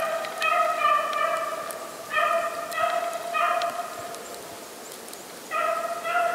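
Beagles baying in full cry as they run a hare: long, drawn-out hound notes in strings, with a short lull about four and a half seconds in.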